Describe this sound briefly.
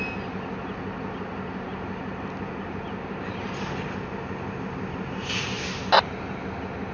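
EMD GP38-2 diesel-electric locomotive with its 16-cylinder engine running close by, with a couple of sharp knocks.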